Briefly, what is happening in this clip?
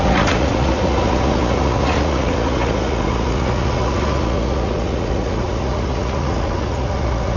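Diesel engines of a backhoe loader and tractor running steadily through a mud-loading job.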